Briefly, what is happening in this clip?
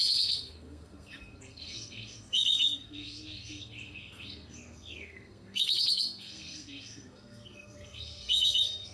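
A caged kapas tembak bulbul singing.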